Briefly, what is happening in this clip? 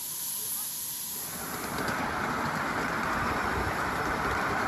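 A 1/8-scale northern type (4-8-4) live steam locomotive standing with steam hissing softly from its stack.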